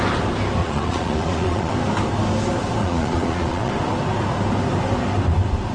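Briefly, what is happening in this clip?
Steady background noise of a busy street-food stall.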